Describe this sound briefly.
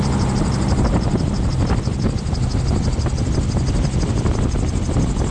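Gyroplane in flight, heard from the cockpit: engine and spinning rotor running with air rushing past.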